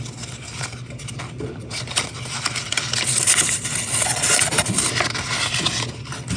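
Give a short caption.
Creased origami paper being unfolded and handled: irregular crinkling and rustling.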